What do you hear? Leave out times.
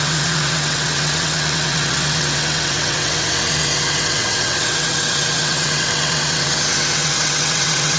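600-watt corded electric drill running steadily, driving a drill-powered Wolfcraft transfer pump that is pumping diesel.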